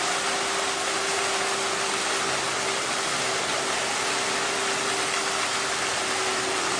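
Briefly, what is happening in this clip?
Fountain jets spraying, a steady hiss of water.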